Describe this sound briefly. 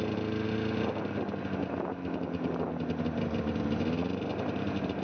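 A motor vehicle's engine running steadily.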